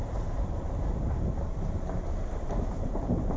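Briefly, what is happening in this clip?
A car driving along a road: a steady, deep rumble of road and engine noise.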